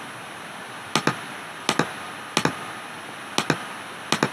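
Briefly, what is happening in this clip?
Computer mouse button clicking.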